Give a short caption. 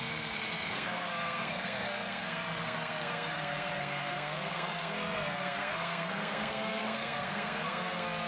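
Several two-stroke chainsaws run at once, cutting into wood. Their engine pitch keeps rising and falling as the revs change, with no break.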